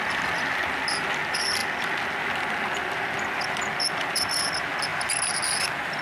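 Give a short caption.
A model Class 37 diesel locomotive hauling open goods wagons on a model railway.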